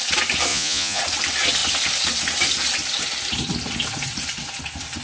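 Whole boiled eggs sizzling and crackling in hot oil in a steel kadai, a steady hiss.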